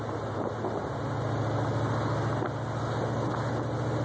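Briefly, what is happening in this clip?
1972 Oldsmobile 442's V8 engine and exhaust running steadily while the car is driven.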